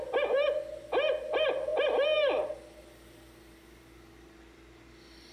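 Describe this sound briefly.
Barred owl hooting.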